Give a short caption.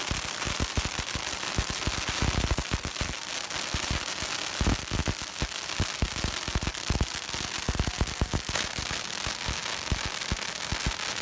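Long strings of red firecrackers hung from tall poles going off in a dense, rapid, unbroken crackle of loud bangs.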